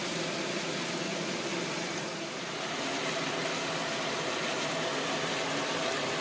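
Sliced green vegetables sizzling in a frying pan on a gas burner: a steady hiss.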